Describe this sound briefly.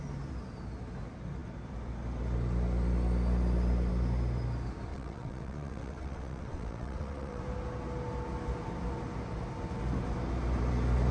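Peterbilt 379's diesel engine pulling the truck down the road, heard from inside the cab.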